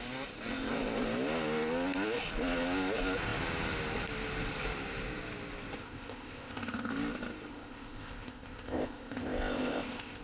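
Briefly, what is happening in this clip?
Dirt bike engine revving up and easing off again and again as it is ridden, its pitch rising with each pull of the throttle.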